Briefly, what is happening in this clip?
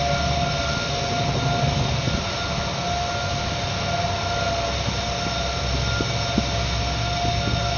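A distant Federal Signal 2001 outdoor warning siren sounds a steady tone.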